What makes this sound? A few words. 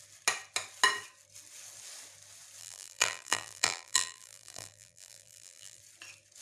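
mixing bowl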